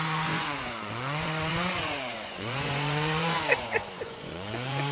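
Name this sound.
engine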